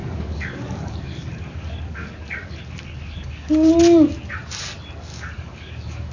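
Small birds chirping faintly now and then over a low background rumble. About three and a half seconds in comes one loud, short animal call, about half a second long, rising a little and then falling in pitch.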